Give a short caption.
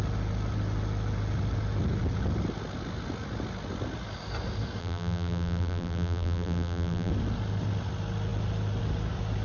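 Diesel engine of a JCB 8055 ZTS rubber-track mini excavator running as the machine is worked, its note rising and falling with the load.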